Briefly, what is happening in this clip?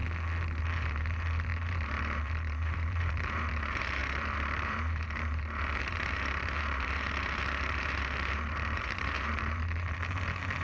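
Small fixed-wing UAV's engine and propeller running steadily in flight, heard from an onboard camera with airflow rushing past.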